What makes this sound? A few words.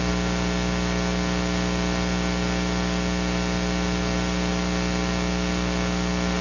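hum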